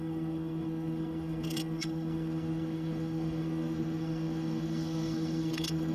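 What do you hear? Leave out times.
Scattered light metallic clicks and ticks from hands adjusting the lathe while a taper is dialed in against a dial indicator, over a steady electrical hum.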